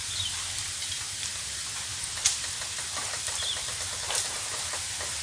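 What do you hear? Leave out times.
Riverbank ambience.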